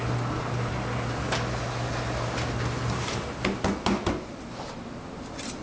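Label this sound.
dough sheeter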